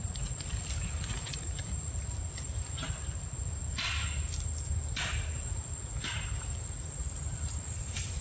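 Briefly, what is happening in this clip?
Forest ambience: a steady high-pitched insect drone over a low rumble, with a handful of short rustles.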